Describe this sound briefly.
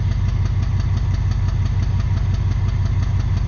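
Alsthom diesel-electric locomotive engine running loudly and steadily with a deep, fast, even throb. The uploader calls the sound strange; it comes with heavy black exhaust smoke, cause unknown.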